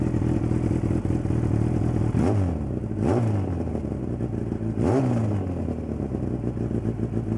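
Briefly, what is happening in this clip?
1994 Kawasaki ZX-9R inline-four idling through a Vance & Hines exhaust with its baffle removed. About a dozen quick throttle blips each rise sharply and fall back to idle, bunched in two runs with a short stretch of plain idle between them. The pipe's tone is somewhat nasal but fairly deep.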